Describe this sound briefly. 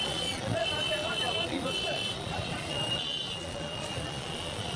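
A street crowd talking over steady traffic noise.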